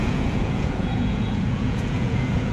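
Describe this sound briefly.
Shibaura D28F compact tractor's four-cylinder diesel engine running steadily, a low, even rumble with no revving.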